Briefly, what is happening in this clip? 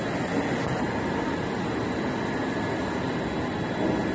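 Steady drone of running machinery.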